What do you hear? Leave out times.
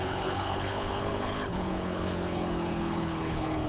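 A pro stock race car's V8 engine at racing speed, heard from inside the cockpit. Its note climbs along each straightaway and drops back going into the turns, again and again over the laps.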